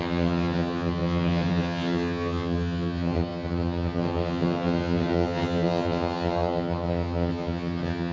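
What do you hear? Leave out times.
Side-by-side UTV engine running as it drives along a dirt track.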